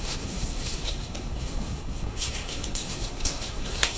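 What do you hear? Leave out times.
Light rustling and scattered soft clicks of things being handled, as a ball of viscose-linen yarn is fetched and picked up.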